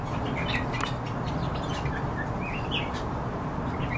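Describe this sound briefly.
Bee-eaters giving short, scattered chirping calls, some sweeping upward in pitch, over a steady low hum.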